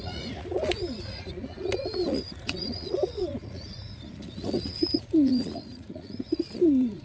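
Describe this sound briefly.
Domestic pigeon cooing over and over, each coo a short call that falls in pitch.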